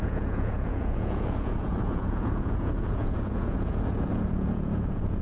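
Steady rush of wind buffeting the microphone on a moving motorcycle, with the bike's engine running beneath it.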